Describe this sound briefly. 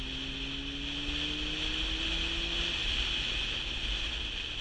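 Sport motorcycle's engine running on the road, its pitch shifting with the throttle and climbing.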